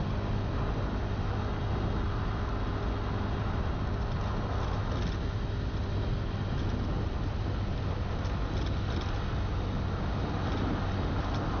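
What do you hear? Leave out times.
Motorbike engine running steadily while riding, a constant low hum under a broad rush of wind and road noise.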